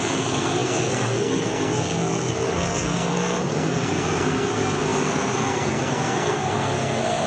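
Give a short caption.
Several dirt-track stock car engines running hard around the oval. Their pitch rises and falls repeatedly as the cars accelerate, lift for the turns and pass.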